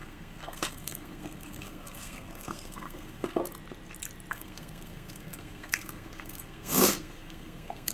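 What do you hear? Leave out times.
A person chewing wagyu beef and spicy instant noodles, with soft mouth clicks and a few short louder sounds.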